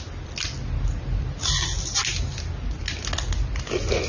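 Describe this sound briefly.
Foil wrapper crinkling.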